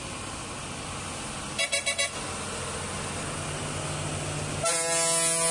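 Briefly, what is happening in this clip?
Heavy lorry engines running on the road with a steady low rumble, broken by vehicle horns.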